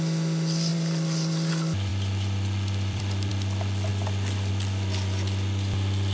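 Ready-mix concrete truck's diesel engine running steadily while it discharges concrete down its chute. Its note drops suddenly to a lower pitch a little under two seconds in.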